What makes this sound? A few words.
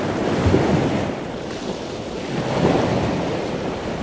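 ocean waves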